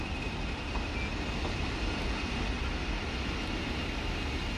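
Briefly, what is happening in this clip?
English Electric Class 40 diesel locomotive D345.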